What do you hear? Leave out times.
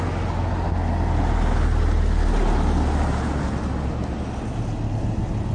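Road traffic passing close.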